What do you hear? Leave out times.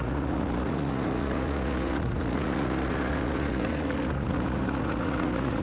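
Motorcycle engines running steadily at riding speed in traffic, loud throughout. Among them is a KTM Duke 390's single-cylinder engine breathing through a loud aftermarket Akrapovic exhaust, which the rider takes for a full system.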